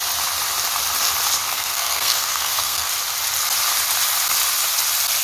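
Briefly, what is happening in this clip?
Beef and seaweed frying in a nonstick wok. It starts nearly quiet, with a few sharp clicks of metal tongs on the pan.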